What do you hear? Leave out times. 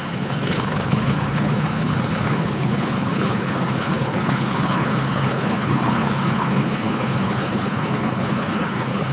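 Car interior noise while driving slowly in town traffic: a steady low hum of engine and road noise.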